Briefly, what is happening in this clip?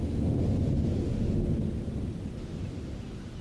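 Rolling thunder.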